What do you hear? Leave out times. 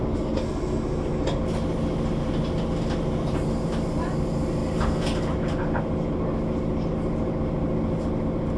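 Mercedes-Benz O 530 Citaro city bus engine running at a steady, unchanging note.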